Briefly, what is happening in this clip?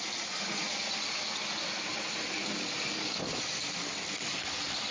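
N scale model train running on its track.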